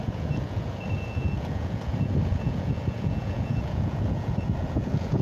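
Klein Tools circuit breaker finder receiver giving short, high-pitched beeps at an irregular pace, a few held for about half a second, as it picks up the transmitter's signal at the outlet. A steady low rumble runs underneath.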